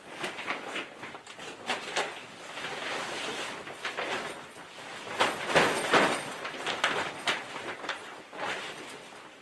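Grow tent fabric being pulled and stretched over its steel tube frame: rustling and scraping with repeated short knocks and clicks, busiest and loudest about halfway through.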